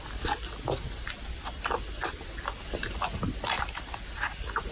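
Golden retriever chewing and biting at a block of soft sponge cake: faint, irregular small clicks and smacks of its mouth.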